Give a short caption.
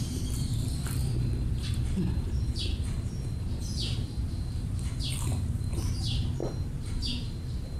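Small birds chirping in the background.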